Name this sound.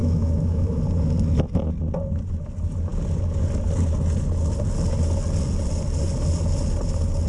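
bicycle riding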